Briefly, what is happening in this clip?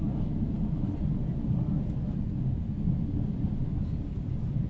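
Steady low rumble of an LRT Line 1 light-rail train running along the line, heard from inside the passenger car.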